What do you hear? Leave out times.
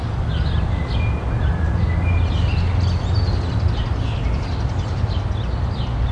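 Outdoor park ambience: small birds chirping in many short, repeated calls with a few brief whistled notes, over a steady low rumble.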